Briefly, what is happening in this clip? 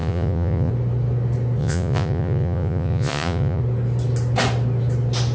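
Irregular small clicks and taps of plastic beads and fingers on a plastic tub while beads are worked into a balloon, over a steady low hum.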